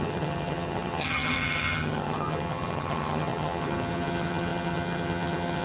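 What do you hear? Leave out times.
A click.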